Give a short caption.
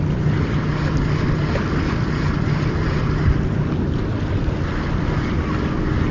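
Fishing boat's diesel engine running steadily under way, a constant low hum mixed with wind on the microphone and the wash of water.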